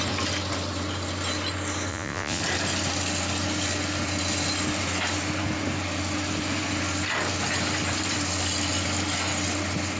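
Komatsu hydraulic excavator's diesel engine running steadily, with a few sharp knocks every two or three seconds.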